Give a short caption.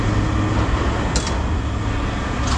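An engine running steadily with a low hum, with scattered short clinks and rattles of scrap metal being handled.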